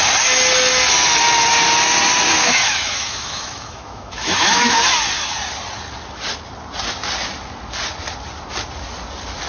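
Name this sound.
chainsaw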